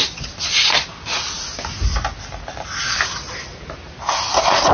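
Pages of a hardcover picture book being opened and handled: several soft paper rustles and slides, the loudest near the end.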